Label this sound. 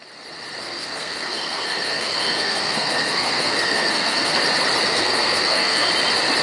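insects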